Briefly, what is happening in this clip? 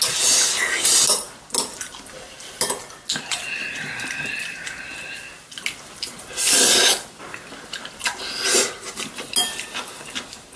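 Metal chopsticks clicking and scraping against ceramic bowls as noodles are stirred and lifted, in irregular taps.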